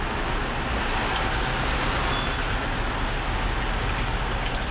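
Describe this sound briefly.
Steady, loud rumbling background noise with a faint steady hum tone running through it.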